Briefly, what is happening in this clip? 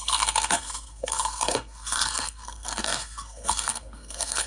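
Hard charcoal chunks being bitten and chewed.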